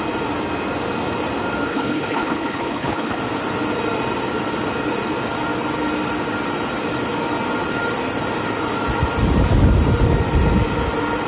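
Cable-making machinery running: a steady whirring hum with a few faint steady tones. A low rumble comes in near the end.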